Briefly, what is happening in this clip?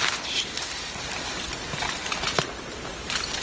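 Irregular rustling and crunching with scattered short clicks, with no steady rhythm.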